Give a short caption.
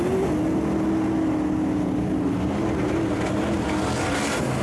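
Several dirt modified race cars' V8 engines running hard around a dirt oval, several engines overlapping, their pitch rising and falling as they lap through the turns.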